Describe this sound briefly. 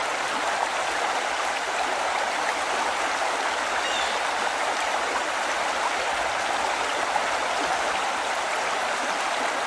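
Steady rushing of running water, played as a background track.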